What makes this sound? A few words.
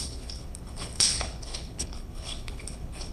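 slime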